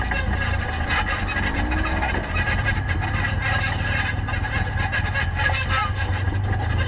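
Polaris RZR side-by-side engine running over a steady low rumble as it drives the dirt trail, its pitch rising briefly about two seconds in.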